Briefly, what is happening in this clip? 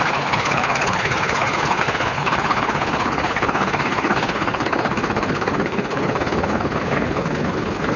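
Go-kart engine running at speed, recorded on board the kart: a loud, steady, rapid chatter.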